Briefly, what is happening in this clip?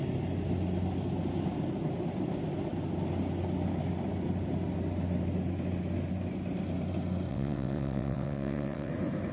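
Combine harvester's diesel engine running steadily while it cuts rice, a low, even hum.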